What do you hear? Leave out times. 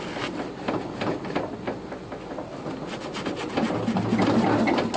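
A cloth rubbing and wiping over an old electric hot plate's rusty metal burner plate and casing.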